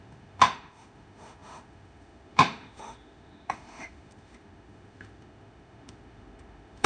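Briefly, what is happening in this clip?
Cleaver chopping pork tails into chunks on a wooden chopping block. It opens with a quick run of light taps.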